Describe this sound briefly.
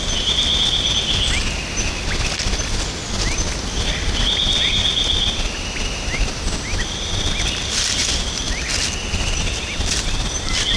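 Forest ambience.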